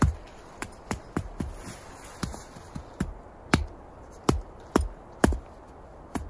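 A wooden stake being driven into the ground with the back of an axe: a run of sharp wooden knocks. The blows are heavy and about half a second apart at first, lighter taps follow in the middle, and heavier blows come again near the end.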